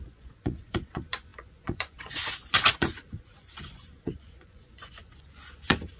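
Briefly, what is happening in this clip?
Paper envelopes being handled, folded and pressed flat on a cutting mat: bursts of paper rustling and sliding with scattered light taps and clicks, coming and going unevenly.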